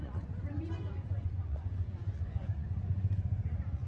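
A steady low rumble throughout, with indistinct voices heard briefly in the first second.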